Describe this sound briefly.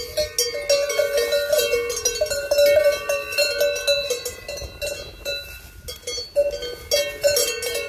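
Cowbells hung from the collars of grazing cows clanking irregularly as the cows move and crop grass.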